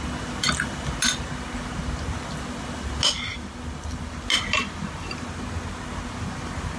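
Metal cutlery clinking against ceramic bowls while eating noodle soup: about five sharp clinks with a short ring, the loudest about three seconds in.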